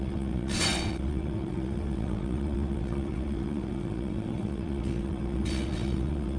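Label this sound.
hum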